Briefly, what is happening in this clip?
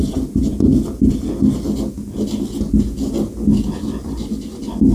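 Whiteboard marker writing on a whiteboard: a quick run of short, irregular strokes as words are written out.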